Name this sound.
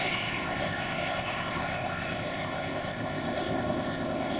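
cricket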